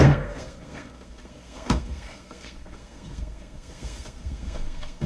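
Movement and handling noises of a person getting up and moving about: a loud bump as they rise, a sharp knock about one and a half seconds in, then soft rustling and small bumps.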